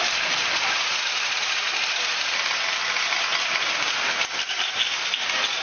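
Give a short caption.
Continuous clatter of many balls rolling and clicking along the metal rails and spiral towers of a kinetic model of internet routing, where each ball stands for a data packet passed from router to router.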